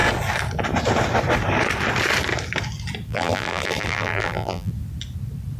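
A hand scooping and stirring through a bowl of mothballs and crushed mothball granules: gritty crunching and rustling with small clicks of balls knocking together. It stops about four and a half seconds in, leaving only faint sounds.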